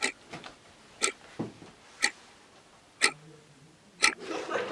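Clock ticking steadily, one sharp tick about every second, with a few softer, lower knocks between some of the ticks.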